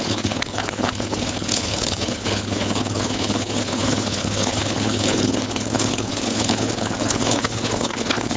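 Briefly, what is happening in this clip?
Yamaha FZ-09's inline-three engine running at a steady road speed under constant wind rush.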